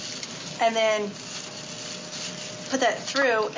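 Bottle brush scrubbing the inside of a skull: a steady scratchy hiss, with short bits of a woman's voice about half a second in and near the end.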